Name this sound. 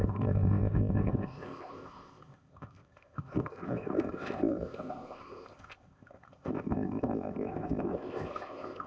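water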